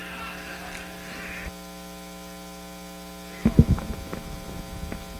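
Steady electrical mains hum in the sound system, with a click a little under two seconds in. Past the halfway mark come a few dull thumps and clicks of a clip-on microphone being handled during a mic check.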